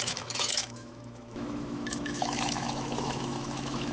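Water from a soda fountain nozzle pouring into a plastic cup of ice, stopping under a second in. A steady low hum follows.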